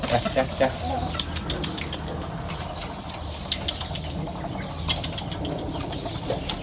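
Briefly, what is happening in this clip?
Pigeons flapping their wings in short, scattered bursts, with occasional faint cooing.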